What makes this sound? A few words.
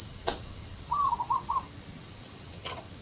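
quail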